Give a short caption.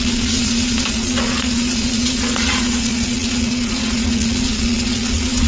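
Eggs and sausage patties sizzling steadily on a Blackstone steel flat-top griddle. A metal spatula scrapes and chops the eggs into a scramble, with a scattering of short scrapes and clicks of steel on steel.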